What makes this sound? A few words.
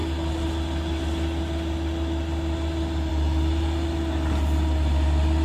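construction machinery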